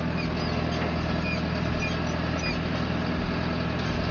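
Tractor diesel engine running steadily as the tractor drives itself across a field, heard from inside the cab.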